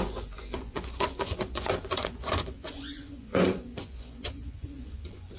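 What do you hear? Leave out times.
Handling and unscrewing of an Xbox One X's metal inner shield.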